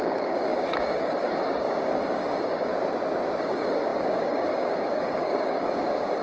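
River water rushing steadily at the gravel bar, with a short sharp sound right at the start and a faint click about half a second in while water is swirled in a plastic gold pan.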